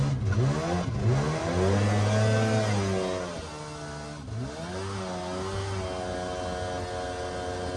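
Mini jet boat's engine revving up and down several times as the throttle is worked, dipping once more about four and a half seconds in, then settling to a steady pitch for the last couple of seconds.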